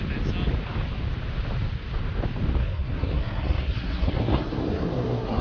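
Wind buffeting the microphone of an action camera on a selfie stick in paragliding flight: a loud, steady, rumbling rush of airflow.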